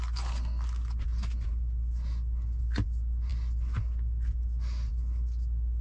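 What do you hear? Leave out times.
Small clear plastic parts bag crinkling as it is handled.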